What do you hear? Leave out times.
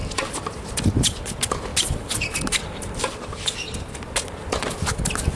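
Tennis rally on a hard court: sharp, irregular knocks of the ball coming off racquet strings and bouncing, mixed with shoes scuffing and squeaking on the court surface.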